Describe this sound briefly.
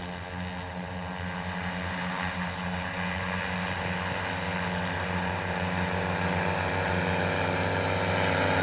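Multirotor crop-spraying drone's rotors humming steadily as it flies over the field.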